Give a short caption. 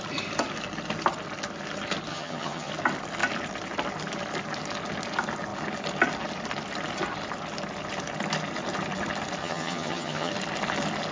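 Mutton curry simmering and bubbling steadily in a pot, with a few light knocks of a wooden spatula against the pot as it is stirred.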